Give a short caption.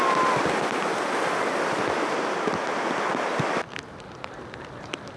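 Surf washing onto the beach, a loud steady hiss of breaking waves.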